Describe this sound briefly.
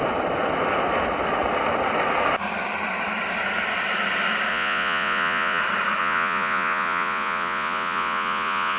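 Clicks and knocks of a blue integrated canister gas stove being handled and put together.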